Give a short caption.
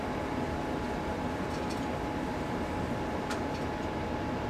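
Steady whirring room noise with a faint, steady whine running through it; a few light ticks.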